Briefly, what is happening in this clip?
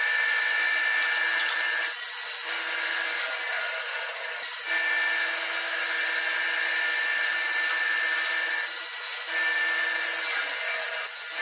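Bandsaw running while walnut and silver maple boards are ripped into strips against the fence. There are several cuts, with a high whine during each pass and short lulls between passes.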